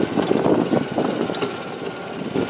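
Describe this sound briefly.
Golf cart driving: a steady high motor whine that wavers a little.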